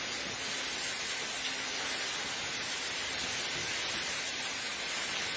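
Violent storm wind and heavy rain: a loud, steady rushing noise.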